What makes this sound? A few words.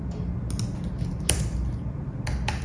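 clicks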